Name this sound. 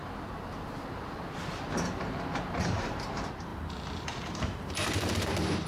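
impact driver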